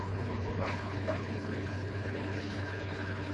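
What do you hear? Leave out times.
Hydraulic oil press machine running with a steady low electric hum, with a few short sharp sounds on top now and then.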